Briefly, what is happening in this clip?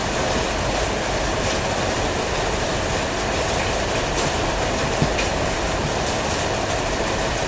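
Steady background hiss and room noise with a faint steady hum, and a few faint clicks from a computer mouse.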